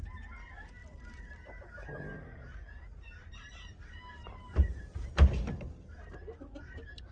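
Chickens in a coop: a rooster crowing and hens clucking. Two sharp knocks about four and a half and five and a half seconds in are the loudest sounds.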